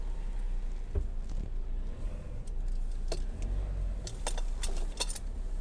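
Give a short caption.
Swift Kon-Tiki motorhome driving slowly, heard from inside the cab: a steady low engine and road rumble.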